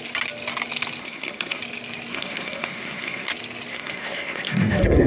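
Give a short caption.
Whole tilapia going into hot frying oil in a wok.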